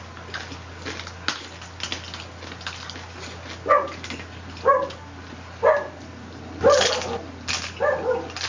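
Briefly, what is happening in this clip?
A dog giving short yips and barks at irregular intervals, a dozen or so in all, over the sounds of people chewing.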